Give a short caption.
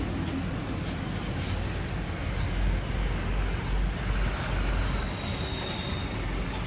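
Road traffic: heavy trucks and motorbikes passing along a road.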